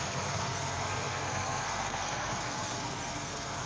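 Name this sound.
vehicle engine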